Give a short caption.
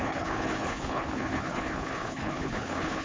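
Yamaha 200 hp outboard motor running at speed with a steady drone, mixed with wind on the microphone. A few brief louder knocks stand out.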